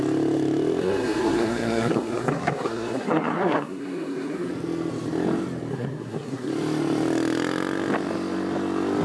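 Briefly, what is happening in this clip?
ATV engine idling steadily.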